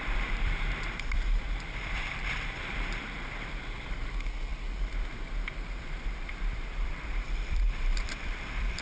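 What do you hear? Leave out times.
Wind buffeting a helmet-mounted camera's microphone with a steady rush of bicycle tyres rolling on pavement at speed.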